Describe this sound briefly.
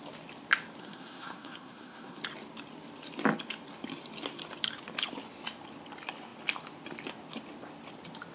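Chewing and biting into crispy fried salted egg chicken wings: many short crunches and clicks at irregular intervals.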